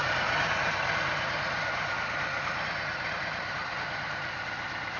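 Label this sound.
motorcycle engine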